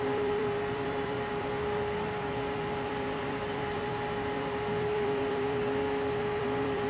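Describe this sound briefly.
Homemade CNC machine running a laser engraving: a steady whine over a hiss of moving air from its fans, with faint stepping notes from the motors coming and going as the laser head traces the design.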